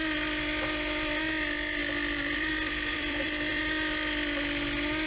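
Model cable car's small electric drive motor running with a steady whine as the gondola travels along its cable.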